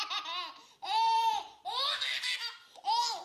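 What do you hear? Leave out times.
Baby laughing hysterically in three long fits of rapid, high-pitched belly laughs, with short pauses for breath between them.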